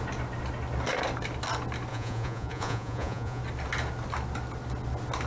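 Speaker wires and plastic packaging being handled: scattered light clicks and rustles, the loudest a little over half a second in, over a steady low hum.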